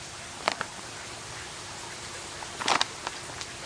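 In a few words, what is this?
plastic bag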